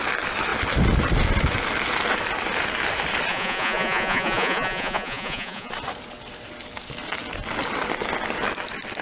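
Wide 2.8-inch mountain-bike tyres crunching slowly over loose gravel, a steady crackling. About a second in there is a short, louder low rumble on the microphone, and a few sharp clicks come near the end.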